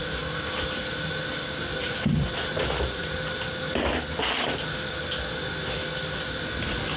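Kitchen handling sounds over a steady background hum: a dull knock on the worktop about two seconds in, a sharper knock about four seconds in followed by a brief rustle as a hand reaches into a glass bowl of marinated salmon.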